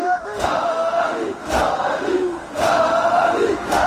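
A large crowd of men doing matam: their hands beat their chests together in four sharp slaps about a second apart, while many voices chant and call between the strikes.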